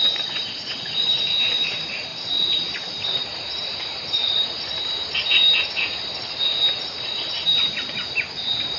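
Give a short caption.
Crickets and other night insects of the tropical forest.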